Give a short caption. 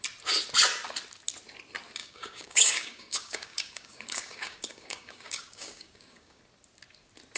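A person biting into and chewing roasted chicken eaten off the bone by hand.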